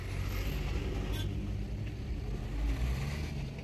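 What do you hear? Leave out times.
Truck engine running steadily with a low hum, with a couple of light clicks.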